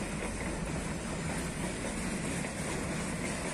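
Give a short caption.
Container freight train rolling past close by, its wagons' steel wheels clattering on the rails.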